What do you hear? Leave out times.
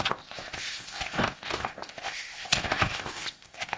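Pages of a large art book being turned and handled: repeated paper rustling and flapping, with short scrapes and slaps as the pages are turned.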